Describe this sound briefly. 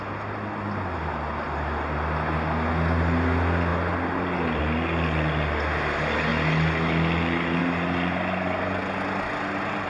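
Road traffic heard on the move: a motor vehicle's engine running close by, its pitch shifting a few times, over a steady rush of wind and road noise.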